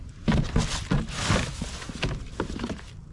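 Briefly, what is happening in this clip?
Items being handled on a table: a string of light knocks as plastic objects are set down and picked up.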